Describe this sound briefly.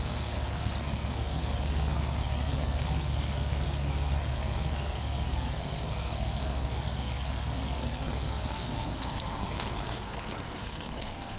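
Steady, high-pitched chorus of summer insects, an unbroken drone.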